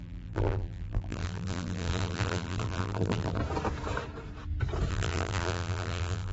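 A paper flour bag crinkling and rustling as it is handled and its rolled top opened, in two spells with a short break about four and a half seconds in. A sharp knock about half a second in is the loudest moment.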